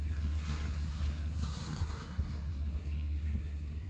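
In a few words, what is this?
waves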